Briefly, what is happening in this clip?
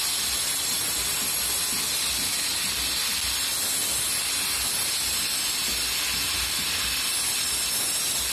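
Electric angle grinder with a cutting disc running steadily as it cuts a groove into a brick-and-mortar wall: a loud, even grinding hiss.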